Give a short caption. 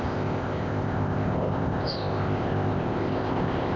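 Steady background noise of open-air ambience, with a few faint, short, high chirps scattered through it.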